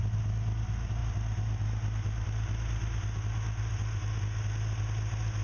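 1977 BMW E12 530i's fuel-injected 3.0-litre straight-six idling steadily, heard close to the open engine bay.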